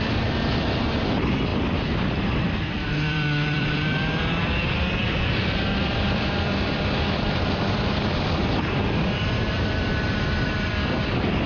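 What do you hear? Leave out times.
Motor vehicle engine running steadily under load, its pitch climbing slowly.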